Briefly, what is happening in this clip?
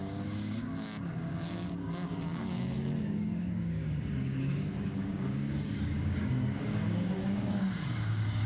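Drift cars' engines revving hard, their pitch rising and falling again and again as the cars slide, with tyre squeal.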